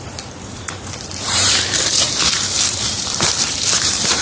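Rustling and crackling of forest-floor vegetation and twigs, with two sharp snaps: one about a second in and one near the end.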